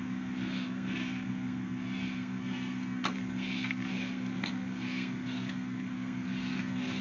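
A steady low hum, with soft rustling and two faint clicks as an arrow is handled and nocked on a bowstring.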